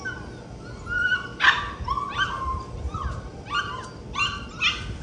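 Goldendoodle puppies whining and yipping in short high-pitched cries, with a few louder yelps, over a low wind rumble.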